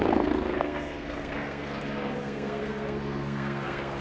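Agusta A109 twin-turbine helicopter flying overhead: a fast rotor beat over a steady turbine hum. It is loudest in the first second, then settles into a steadier drone.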